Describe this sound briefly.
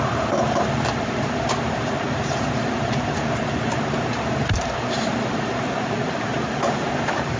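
Scattered small clicks and knocks of batteries and a plastic Slinky Dog toy being handled as new batteries are fitted.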